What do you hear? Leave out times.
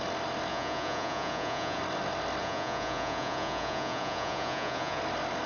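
Electric suction unit running steadily as a catheter draws simulated sputum from a training manikin's mouth.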